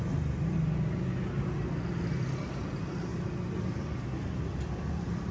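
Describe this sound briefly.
Steady low rumble of road traffic.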